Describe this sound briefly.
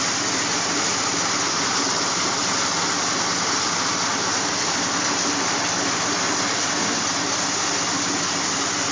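Engine-driven corn sheller running steadily under load while cobs are fed through it. A steady engine drone sits under a dense, high rattle of cobs being stripped and kernels pouring from the chute.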